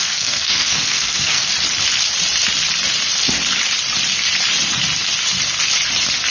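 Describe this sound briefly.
Water dripping from a cave roof onto wet rock: many drops falling at once make a steady, dense patter like rain.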